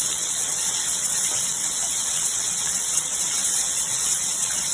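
Shower running steadily, its water spraying into a bathtub.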